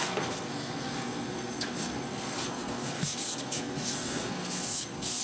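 Brush and handle scratching and rubbing through thick printing ink on a monotype plate, in quick irregular strokes.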